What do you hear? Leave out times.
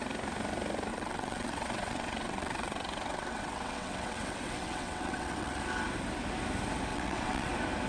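Aérospatiale AS365N2 Dauphin helicopter with its twin turboshaft engines, main rotor and Fenestron tail rotor running, as it settles from a low hover onto the pad and keeps running on the ground.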